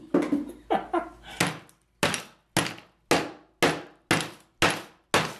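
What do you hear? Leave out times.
Old wooden mallet pounding a sheet of wax through release paper on a wooden board, flattening it to an even thickness.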